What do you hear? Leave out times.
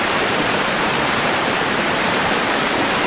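Steady rushing-water white noise: an even, unchanging hiss with little deep rumble and no surging of waves.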